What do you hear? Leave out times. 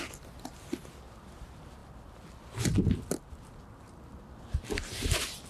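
A fabric blanket being shaken out and folded: a few separate brushing swishes and flaps.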